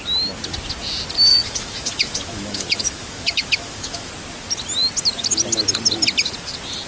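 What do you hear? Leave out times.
Small songbirds calling with short, high chirps, scattered irregularly, with a couple of brief whistled notes.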